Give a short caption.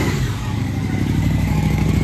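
2020 Suzuki V-Strom 1050's V-twin engine idling steadily.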